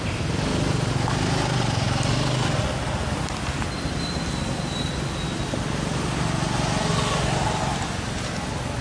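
Low hum of a motor vehicle running, swelling about one to three seconds in and then easing off. A thin high whistle is heard briefly around the middle.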